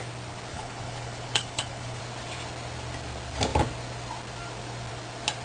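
Light metallic clicks from a thin hand tool working inside a Rochester carburetor body. There are a couple of small taps, a louder clatter about two thirds of the way through and one more tap near the end, over a steady low hum.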